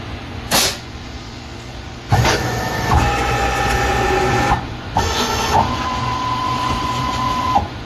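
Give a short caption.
Automatic tool change on a CNC-converted Grizzly G0704 mill.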